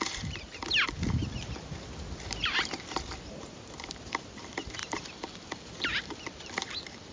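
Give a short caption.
Sparrows feeding at a wooden tray feeder: a scatter of small taps and clicks as beaks peck seed on the tray, with short falling chirps and a few louder low-pitched calls.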